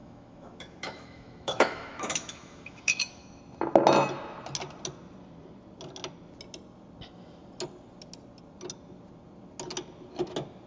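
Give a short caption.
Scattered metallic clinks and taps of wrenches on the collet nut as the bit is changed in a stopped CNC router spindle, swapping a round-over bit for a compression bit.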